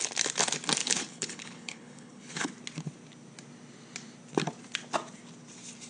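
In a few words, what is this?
foil wrapper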